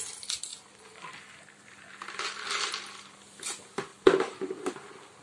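Small hard pieces rattling and clattering as they are tipped from one black plastic pot into another, with scattered clicks at first and a sharp plastic knock about four seconds in.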